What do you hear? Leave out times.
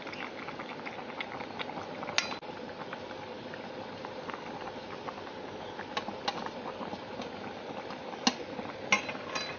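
Coconut-milk papaya curry boiling hard in a pan, a steady bubbling with fine crackling.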